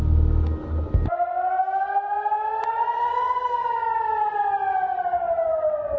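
A civil defense air-raid siren wails: its pitch rises for about two seconds, then falls slowly. Before it, a loud low sound cuts off abruptly about a second in.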